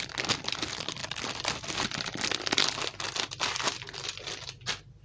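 Cellophane craft-supply packs crinkling and crackling as they are handled and shuffled. The crackles are dense and irregular, end with one sharper click about five seconds in, and then stop.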